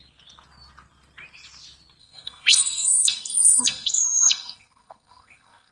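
Three high-pitched whistled calls in quick succession, each sliding up sharply, holding, then dropping away.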